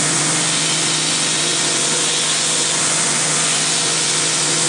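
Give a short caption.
A small gas torch hisses steadily as it heats a knife tang.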